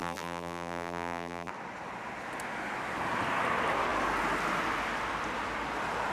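Road traffic passing: a steady rush of car tyres and engines that swells to a peak about three and a half seconds in and then eases off, with a couple of sharp clicks early on.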